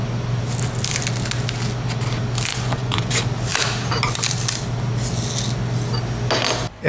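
A small metal tool scraping, scratching and clicking along a CNC-routed groove in a plastic-like sheet, prying at a bezel that the router did not cut all the way through, over a steady low hum.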